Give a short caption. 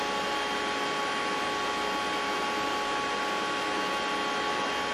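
Steady electrical hum with several constant tones over a light hiss, unchanging throughout.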